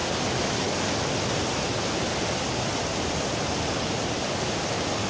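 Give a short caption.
A fast mountain river rushing over rocks in white-water rapids: a steady, even rush of water.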